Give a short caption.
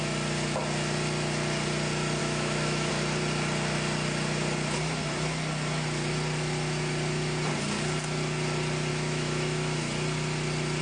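Engine of a homemade 25-ton hydraulic log splitter running steadily.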